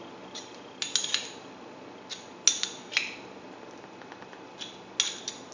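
Small brass threaded pipe fittings clicking and clinking against each other as they are screwed together by hand, in a few scattered clusters of short, sharp metallic ticks.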